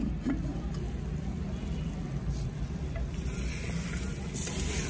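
A low steady rumble, then from about three and a half seconds in chicken frying in an open clay pot starts to sizzle as it is stirred, the sizzle growing louder toward the end.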